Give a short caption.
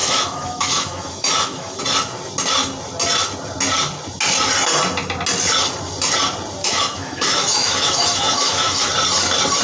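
Peanuts being stirred and tossed in a metal kadai with a steel spatula while they roast.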